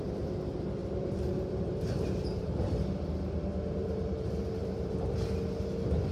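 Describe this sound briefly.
Transit bus heard from inside the cabin while driving.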